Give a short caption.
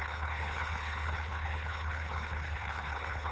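Desert Aircraft DA-150 twin-cylinder two-stroke engine and propeller of a large-scale model aerobatic plane running steadily in flight, with air rushing past.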